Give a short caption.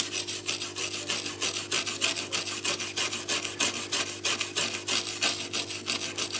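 Stiff bristle brush scrubbed rapidly back and forth across a TV panel's circuit board, cleaning rust left by water damage off the COF flex connections.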